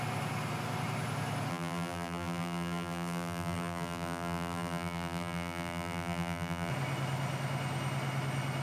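Kenworth truck's diesel engine running at low speed, heard from inside the cab as a steady low drone.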